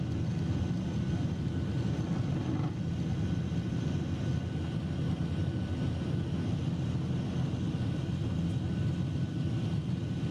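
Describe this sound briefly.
Jet airliner's engines running steadily at takeoff power, heard from inside the cabin. A loud, even rumble that holds level.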